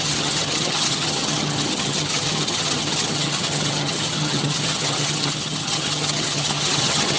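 Heavy rain pelting a moving car's roof and windshield, heard from inside the cabin: a steady hiss dense with the patter of drops, over the car's road noise on the wet highway.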